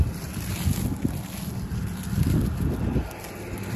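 Wind buffeting the microphone: an uneven low rumble that rises and falls, easing off briefly near the end.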